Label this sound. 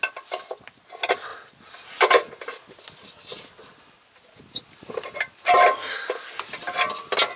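metal parts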